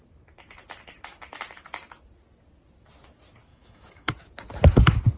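Light clicks and taps from handling small objects, then a louder cluster of knocks, deep thuds and rubbing near the end, as a hand works close to the microphone.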